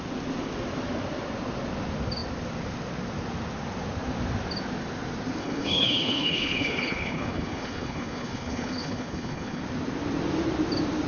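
Desert ambience: a steady low wind rumble, with a faint short high chirp about every two seconds and one long falling bird cry about halfway through.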